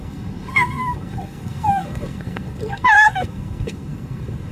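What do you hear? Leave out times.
Red fox calling: a string of short, high-pitched calls, several sliding down in pitch.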